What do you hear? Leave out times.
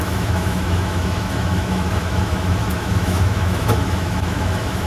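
A steady low mechanical hum and rumble, even in level throughout.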